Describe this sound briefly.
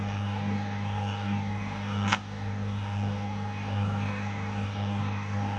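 Steady electrical hum of a soldering rework station running on the bench during hand soldering of a phone's charging-port connector.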